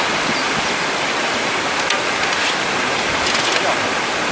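Steady faint open-air hiss, with one sharp click about two seconds in as an arrow is handled at the barebow recurve.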